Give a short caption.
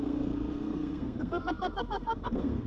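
Off-road dirt bike engine running under a rider's varying throttle, its note rising and falling.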